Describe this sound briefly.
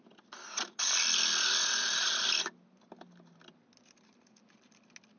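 A hole saw on a cordless drill cutting a round entrance hole through a pallet-wood panel, in four bursts of rough, noisy cutting.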